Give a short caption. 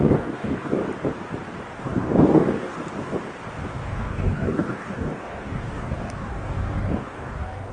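Gusts of wind buffeting the microphone.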